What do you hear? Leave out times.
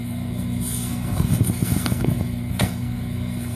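A dog chewing and tearing at a plush toy.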